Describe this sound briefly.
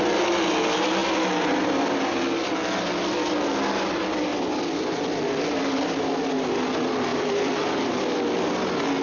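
A field of sprint cars racing, several methanol-fuelled V8 engines at high revs with their pitch wavering up and down together as the cars work the turns.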